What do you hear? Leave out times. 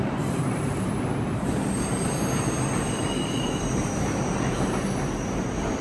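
New York City subway train moving on the rails with a steady loud rumble.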